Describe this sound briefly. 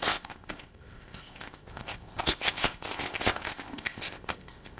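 A 2021 Donruss football card pack's foil wrapper being torn open and crinkled by hand, in a long run of uneven rustling and tearing bursts.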